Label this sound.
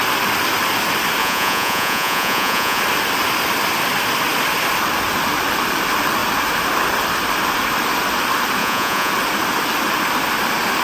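fountain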